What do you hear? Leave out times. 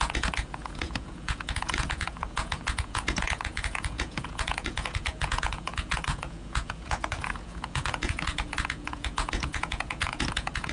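Typing on an Eyooso K620 tenkeyless mechanical keyboard fitted with lubed Akko Rose Red linear switches and YMDK OEM PBT keycaps, the case modded with bike weights, a silicone pour and three layers of tempest tape. A few scattered keystrokes come first.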